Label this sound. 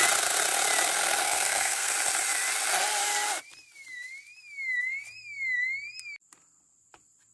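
chainsaw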